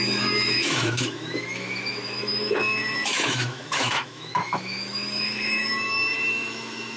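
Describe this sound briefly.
Breville Juice Fountain centrifugal juicer running, with loud grinding bursts as pieces of fruit and beet are pushed down the chute onto the spinning cutter. After each burst the motor's whine rises back up in pitch.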